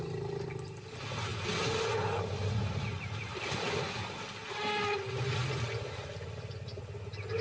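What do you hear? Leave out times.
Lions growling and snarling in three loud outbursts.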